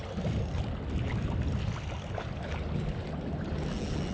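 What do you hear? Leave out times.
Wind buffeting the microphone, a steady low rumble.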